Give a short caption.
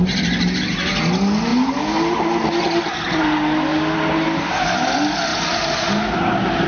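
Drift cars' engines revving up and down repeatedly over a steady hiss of sliding tyres as the cars are held sideways through the corners.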